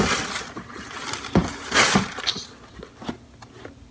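Rustling and a few sharp light knocks as a sneaker is picked up and handled, in two stretches with a pause between.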